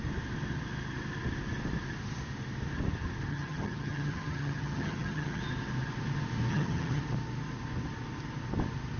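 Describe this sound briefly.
Small vehicle's engine running with road noise, heard from inside its open-sided cab while riding through traffic.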